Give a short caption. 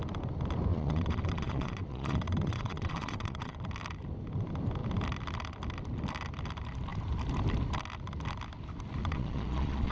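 Bicycle riding on a gravel road.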